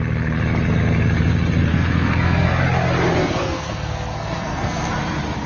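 Truck engine sound running loudly for about three seconds, then easing off with a falling pitch; it is an engine sound laid over a die-cast toy flatbed truck, which has no motor of its own.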